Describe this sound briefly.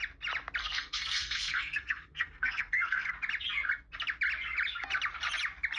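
Cockatiel mating calls, played as a breeding-stimulation recording.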